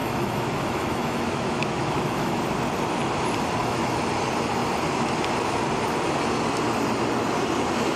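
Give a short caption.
Taiwan High Speed Rail 700T bullet train running past a station platform: a steady rushing noise.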